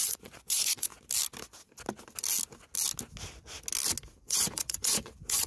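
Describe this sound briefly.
Socket ratchet clicking in quick runs as it tightens the screws that hold an instrument cluster in the dash.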